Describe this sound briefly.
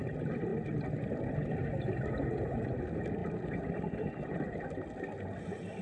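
Underwater sound picked up by a camera in its housing: a steady, muffled rush of water and bubbles.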